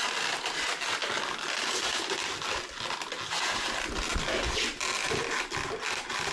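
White polystyrene foam end caps rubbing and crunching against each other and against a cardboard box as a speaker is pushed and twisted into the box, with a run of scratchy scrapes and small knocks.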